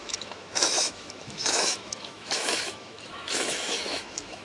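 A person slurping udon noodles, with short airy slurps coming about once a second.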